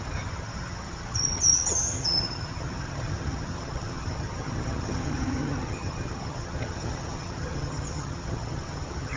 Pastorijstraat, Buggenhout, België - Parkje
[Zoom H4n Pro] Small, quiet park in the center of Buggenhout.
Buggenhout, Belgium